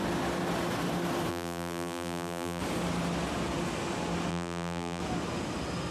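Taroko Express tilting electric train arriving at a platform in an underground station: steady hum from the train and running noise of its wheels on the rails, growing gradually quieter as it slows.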